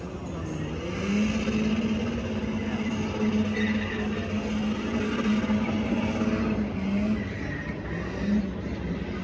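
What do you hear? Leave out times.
Turbocharged Honda K24 four-cylinder in a 1997 Chevy 1500 pickup held at high revs during a burnout, with the noise of spinning, smoking tyres. The revs drop and climb back up again several times.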